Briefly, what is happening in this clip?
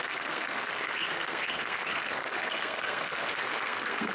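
Audience applauding steadily after a brass band's performance.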